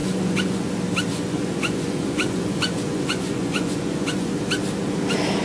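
Copic marker nib squeaking faintly on paper in quick flicking strokes, a short high chirp about four times a second.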